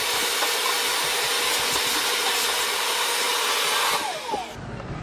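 Oscillating multi-tool cutting into drywall, a steady buzzing hiss with a faint steady tone under it, which dies away and stops about four seconds in.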